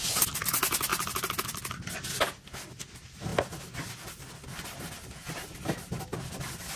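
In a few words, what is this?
spray bottle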